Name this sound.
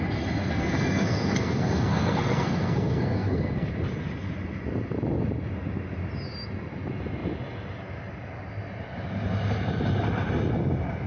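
freight train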